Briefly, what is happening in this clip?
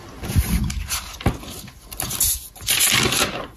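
Paper being handled on a desk: notebook pages rustling and scraping in uneven bursts.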